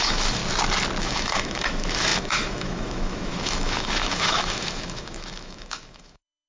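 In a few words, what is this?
rice chips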